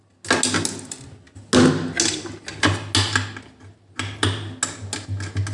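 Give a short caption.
Handling noise from electrical wiring work: clicks, taps and scraping as a wire is stripped with pliers and fitted into the terminals of a plastic two-way switch. It comes in several bursts with short pauses between, over a faint low hum.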